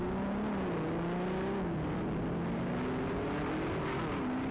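SUV engines accelerating hard down a drag strip, revving up through the gears: the pitch climbs, drops back at each upshift and climbs again, several times.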